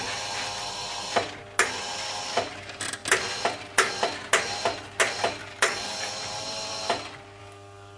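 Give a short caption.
Rock-Ola jukebox mechanism running in several spells of whirring, with many sharp clicks and ratchet-like snaps, over a steady electrical hum from the machine.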